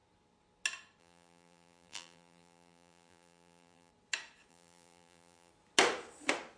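Metal tongs clicking against a plate three times as boiled sausages are laid on it, then two louder knocks near the end as the plate is set down on the wooden counter.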